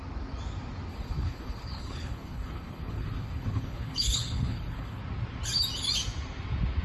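A bird gives two short, loud calls about three and a half and five and a half seconds in, with a few fainter calls earlier, over the steady low rumble of a freight train.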